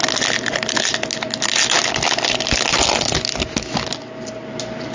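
Foil wrapper of an Upper Deck Series 2 hockey card pack being torn open and crumpled by hand: a dense run of crackling that grows loudest toward its end and stops about four seconds in.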